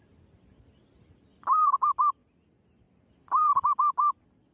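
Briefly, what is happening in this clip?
Wild zebra dove (perkutut) cooing.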